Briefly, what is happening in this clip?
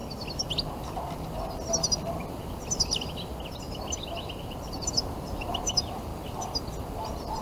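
European goldfinches twittering: many quick, high chirps and trills. Lower calls from domestic fowl come in now and then.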